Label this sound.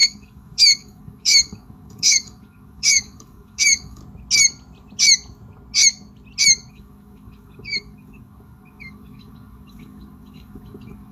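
quail chick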